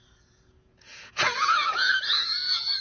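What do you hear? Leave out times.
High, wavering wail in two bouts.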